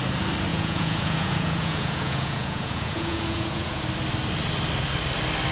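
Motor vehicle engine running steadily, with street traffic noise; the sound cuts off suddenly near the end.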